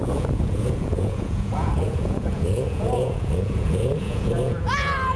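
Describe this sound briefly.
A car engine idling steadily, with voices talking in the background.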